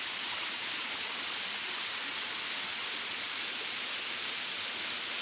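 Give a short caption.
Shallow rocky stream rushing over stones at a waterfall: a steady, even rush of water.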